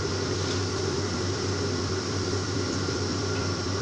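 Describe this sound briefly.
Steady running of a commercial gas wok burner and extractor hood, with a few scattered clinks of a metal ladle and spatula against the wok.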